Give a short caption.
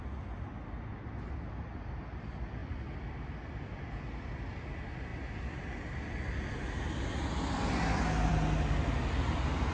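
Road traffic.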